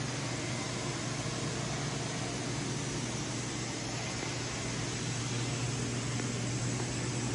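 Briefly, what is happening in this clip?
Steady hum and airy rush of machine-shop ventilation and powered machinery, with a low drone and a faint high whine.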